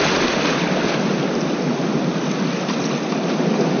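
Steady noise of small waves lapping against a rock shore, mixed with wind on the microphone.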